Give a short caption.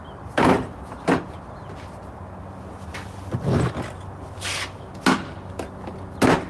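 RIDGID modular plastic tool boxes being set down and stacked on a wooden slide-out, and latched together as they lock into place: a string of about seven sharp knocks and clacks.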